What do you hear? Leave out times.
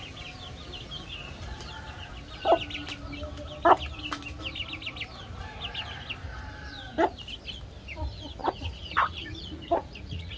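Mother hen clucking while her brood of chicks peep constantly, many short, thin, high notes, as they peck at food together on the ground.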